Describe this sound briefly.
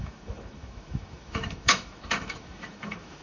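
High-lift farm jack being stepped down under the weight of a vehicle, its climbing pins engaging with a series of sharp metal clacks at irregular intervals.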